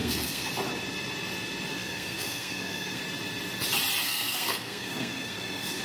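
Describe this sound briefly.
Toilet-paper rewinding machine running with a steady whine of several high tones over mechanical noise.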